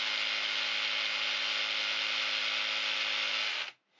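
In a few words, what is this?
jigsaw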